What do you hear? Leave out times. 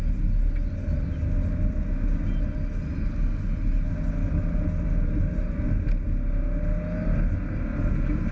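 Steady low rumble inside the cabin of a Subaru Crosstrek driving slowly along a gravel track: the flat-four engine running under light load, mixed with tyre and suspension noise from the loose surface.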